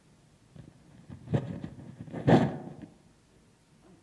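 Clip-on lapel microphone rubbing and rustling against a shirt as it is handled and adjusted, in two scrapes, the second louder.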